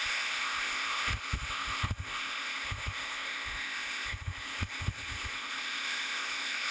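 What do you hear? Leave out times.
Kid kart's small engine running at racing speed, heard from the onboard camera, its pitch dropping and climbing again several times over a steady rush of wind and tyre noise.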